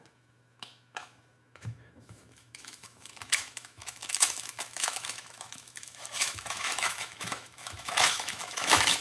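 The foil wrapper of a Panini Mosaic basketball hobby pack being torn open and crinkled by hand. A few faint clicks come in the first two seconds, then several seconds of crackling foil with louder tearing bursts.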